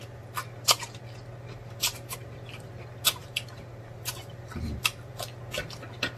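Close-up eating sounds: irregular sharp, wet clicks of lips and tongue smacking while chewing and licking fingers, with a soft low thump about four and a half seconds in.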